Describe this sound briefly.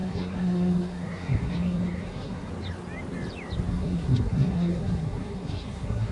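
Birds chirping in short calls on and off, over a steady low hum and faint rumble in the background.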